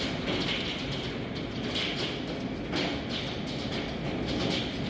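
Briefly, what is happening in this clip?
Heavy hail and rain falling, a dense continuous clatter of hailstones.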